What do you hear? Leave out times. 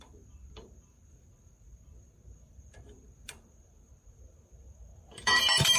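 Steel gib key puller clattering against the flywheel hub of an International Type M 6 hp engine: faint taps.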